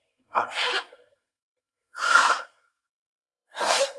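A woman's heavy, breathy exhalations, three of them, each about half a second long and about a second and a half apart.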